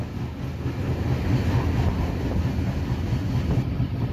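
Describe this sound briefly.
Passenger train led by an EMD GT26CW diesel locomotive, heard from aboard as it pulls away.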